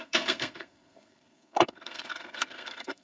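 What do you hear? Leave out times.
Small metallic clicks and rattles of steel nuts being spun onto a threaded rod and tightened against a ball bearing with a wrench, in uneven runs of quick clinks.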